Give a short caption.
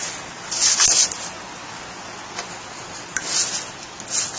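Hobby knife blade cutting through thin cardstock in short scratchy strokes.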